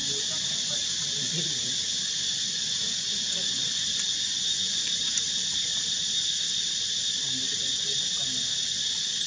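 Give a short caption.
Insects chirring in a steady, unbroken high-pitched drone, with a few faint ticks.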